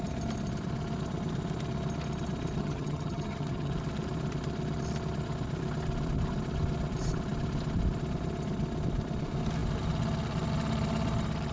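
Boat motor running steadily at low speed, a low, even hum. A couple of light knocks come about five and a half and seven and a half seconds in.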